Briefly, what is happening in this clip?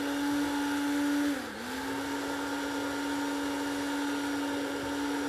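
Hand-held immersion blender running steadily at the surface of a coffee, sugar and egg-white liquid, whipping air into it to build a foam.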